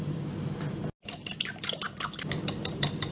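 Light kitchen clicking of a metal spoon against a glass mixing bowl: a few scattered taps, a short break in the sound, then a quick run of small clicks, several a second.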